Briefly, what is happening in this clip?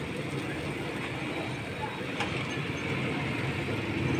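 Roadside street noise: a steady hum of traffic under background chatter, with a few short, high vehicle horn toots.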